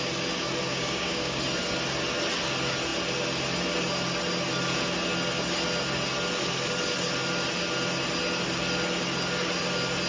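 Fibre cement board grooving and slot milling machine running: a steady motor and cutter drone with several steady tones and a low hum that pulses regularly.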